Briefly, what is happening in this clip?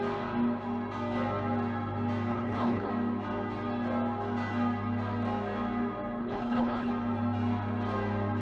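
Full peal of six swinging bronze church bells tuned G#, B, D#, F#, G# and E, the oldest cast by Jakob Mathis Rageth in 1781. Strikes overlap densely and continuously over the steady deep hum of the largest bell.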